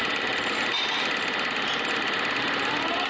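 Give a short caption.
Film projector running, a steady fast mechanical clatter.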